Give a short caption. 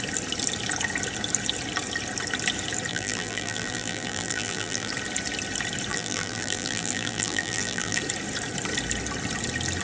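Aquarium water trickling and bubbling steadily, with a dense patter of small drips and splashes.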